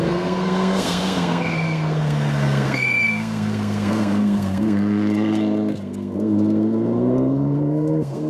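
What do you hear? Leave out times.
Rally cars at full throttle on a gravel stage. First a Mitsubishi Lancer Evolution's turbocharged four-cylinder rises and falls in pitch through gear changes and lifts as it approaches and passes, over gravel noise from the tyres.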